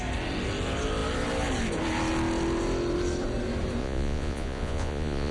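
A pack of NASCAR stock cars' V8 engines running at low, caution-period speed. Several engine notes overlap, and some drop in pitch as cars go by.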